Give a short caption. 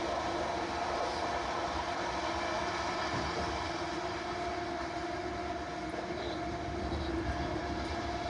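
Electric freight locomotive running, heard from the driver's cab: a steady two-tone hum over rumbling rail noise.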